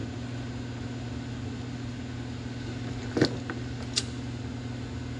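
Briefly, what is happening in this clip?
Steady low hum in a workshop, with light handling sounds as wiring is pushed into a plastic headlight housing.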